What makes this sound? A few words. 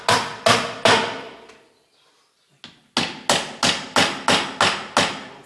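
hammer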